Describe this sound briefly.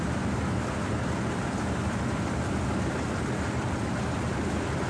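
Motorized rice thresher running steadily, its drum stripping grain from rice sheaves as they are fed in: a loud, constant machine drone with a low hum under a dense rushing noise.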